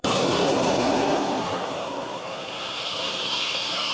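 Sea waves breaking and washing up the beach, a steady rush that is loudest just after a brief cut-out a fraction of a second in, then eases off.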